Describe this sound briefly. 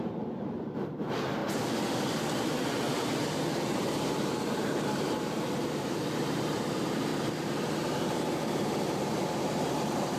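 Cabin noise in a Grumman Tiger light aircraft in cruise: the steady drone of its four-cylinder Lycoming engine and propeller, with rushing airflow.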